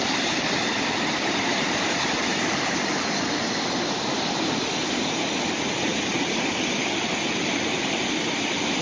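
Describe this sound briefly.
River water rushing over rocks and a low falls, a steady noisy rush.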